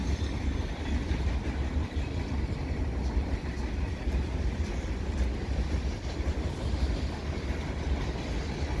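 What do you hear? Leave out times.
Freight train of boxcars and tank cars rolling slowly past: a steady rumble of wheels on the rails.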